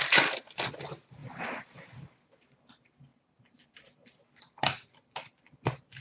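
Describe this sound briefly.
2011-12 Panini Contenders hockey card pack wrappers being torn open and crinkled by hand, in two stretches.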